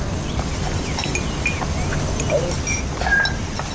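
Steady low background ambience with a few faint, short clinks and small chirps scattered through it.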